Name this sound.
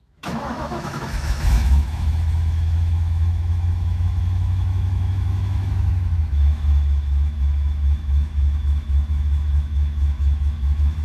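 car engine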